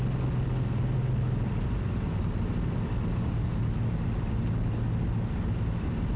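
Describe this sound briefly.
Single-engine light plane's piston engine and propeller droning steadily, heard inside the cockpit on final approach to landing.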